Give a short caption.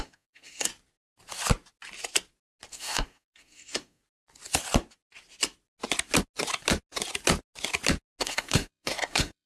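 Playing cards being handled: rapid crisp card clicks and snaps.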